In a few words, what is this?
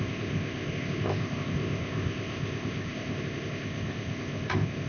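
kitchen cooking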